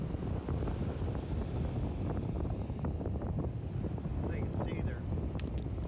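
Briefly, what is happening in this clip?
Wind buffeting the microphone in a steady low rumble, with a few sharp clicks of beach cobbles knocking together as they are handled.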